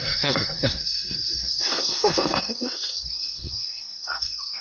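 Insects calling in a steady, high-pitched chorus that drones on without a break.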